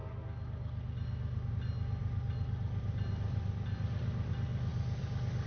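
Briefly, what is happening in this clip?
Nathan K5LA five-chime air horn on CSX ES44AC-H locomotive 988 blowing three long blasts as the freight approaches. After the horn stops, the low drone of the GE diesel locomotives grows louder as they draw near.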